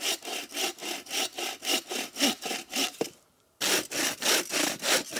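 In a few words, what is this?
hand saw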